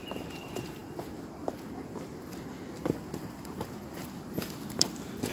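Footsteps of a person and a dog walking down a rocky dirt trail: irregular scuffs and crunches on stone and gravel, with a couple of sharper clicks about three and five seconds in.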